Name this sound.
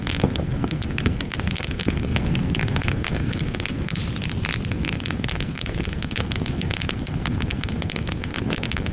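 campfire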